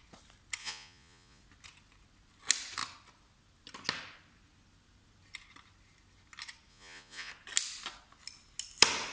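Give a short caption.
Aluminium snap frame being handled and pressed, giving irregular sharp clicks and knocks, some in quick clusters, with quiet gaps between them.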